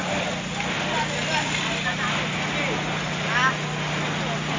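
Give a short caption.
An engine drones steadily at a constant pitch, the pump feeding the fire hoses, under the hiss of water jets hitting a burning house, with scattered voices from the crowd.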